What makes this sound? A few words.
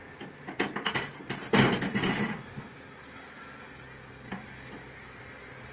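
clatter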